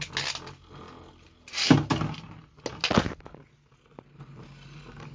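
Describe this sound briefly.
Handling noise: a string of irregular clicks and knocks.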